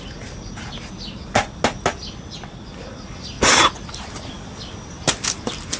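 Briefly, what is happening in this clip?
Scattered clicks, clunks and rattles of metal and plastic parts being worked loose by hand as a scooter is dismantled.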